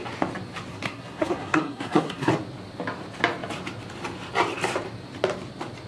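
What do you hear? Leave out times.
Cardboard packaging being handled as a boat propeller is unpacked: repeated rustling and scraping of the box and its cardboard insert, with scattered knocks and clunks.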